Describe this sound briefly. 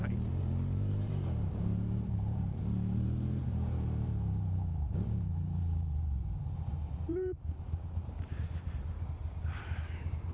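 Ducati Monster 620's air-cooled L-twin engine pulling through the gears, its pitch rising and falling with each shift.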